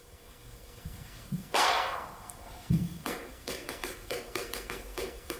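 Chalk writing on a blackboard: a run of short, sharp chalk taps and strokes, about four or five a second, starting about two and a half seconds in. A single louder scrape comes just before, about one and a half seconds in.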